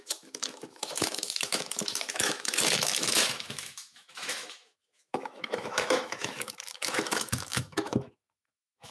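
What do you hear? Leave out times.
Plastic wrapper of a trading card pack torn open and crinkled by hand.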